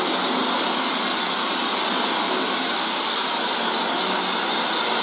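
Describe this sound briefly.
Hand-held electric hair dryer running with a steady rush of air, blowing onto a freshly washed-out silk-screen frame to dry the mesh and stencil.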